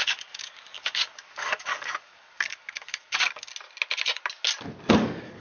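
Quick, irregular metallic clicking and rattling of a 10 mm hand tool running bolts in to fasten a swivel stool's seat plate to its chrome frame, with a brief low thump near the end.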